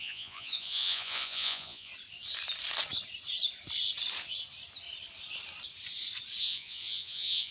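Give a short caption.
Fibrous coconut husk being pried and torn off with a curved iron blade, with repeated ripping and scraping and a few sharp clicks. Birds chirp steadily in the background throughout.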